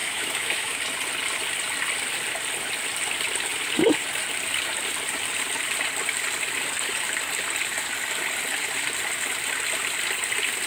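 Small creek running steadily over rocks, with one short, low sound about four seconds in.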